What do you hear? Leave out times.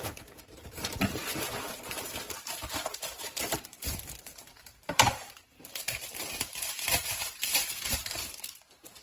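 Plastic oven bag and its packaging crinkling and rustling as it is handled, on and off.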